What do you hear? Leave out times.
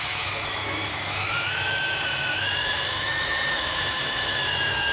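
Electric drill drilling a hole in the wall for a socket box.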